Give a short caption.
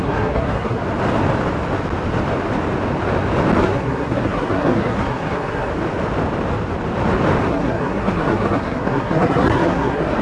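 Steady rush of wind on the microphone of a motorcycle-mounted camera at road speed, mixed with the bike's running noise, swelling a little now and then.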